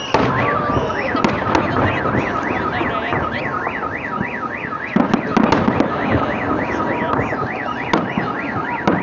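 Fireworks shells bursting with sharp bangs, a quick cluster of them about five and a half seconds in. Over them a car alarm sounds: a rising tone near the start, then a fast up-and-down warble, about two and a half sweeps a second, that stops around six seconds in.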